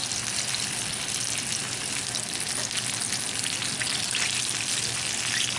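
Breaded chicken drumsticks frying in bubbling oil in a cast-iron skillet, the second fry that crisps them: steady crackling and spitting of the oil, with a few sharper pops near the end.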